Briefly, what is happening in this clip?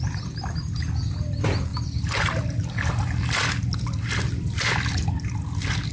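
Water trickling and dripping from a wet cast net as it is gathered up by hand in shallow canal water.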